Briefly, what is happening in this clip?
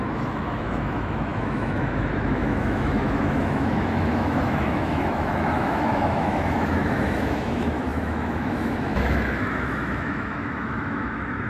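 Road traffic noise: a steady wash of cars and tyres on a nearby road.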